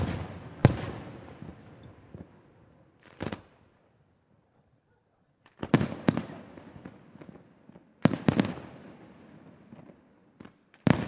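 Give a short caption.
Aerial firework shells bursting one after another.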